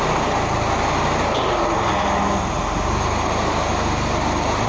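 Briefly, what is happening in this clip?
Propane forklift's engine running steadily, its low pitch rising and falling as it is driven.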